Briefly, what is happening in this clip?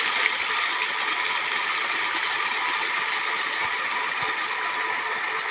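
A pump's outlet jet spraying a strong stream of water that splashes steadily onto a pond's surface, with the pump running underneath.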